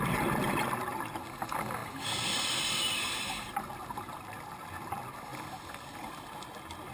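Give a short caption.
Scuba diver breathing through a regulator underwater.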